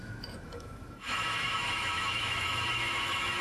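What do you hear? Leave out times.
A few sharp, ringing metal clinks.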